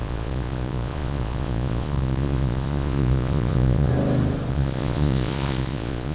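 Low engine rumble of a motor vehicle, swelling to a peak about halfway through and then easing off, as of a vehicle passing.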